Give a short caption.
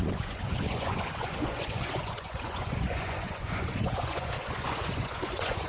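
Wind rumbling and buffeting on the microphone, with scattered small clicks and knocks.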